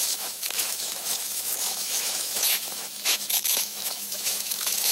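Honey badger's claws scraping and scooping loose sandy soil: faint, irregular scratchy strokes, with a few louder scrapes about three seconds in.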